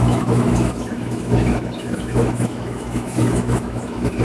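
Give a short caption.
Aquarium filter or pump running with a steady low electric hum that swells and dips, over the trickle and slosh of moving water.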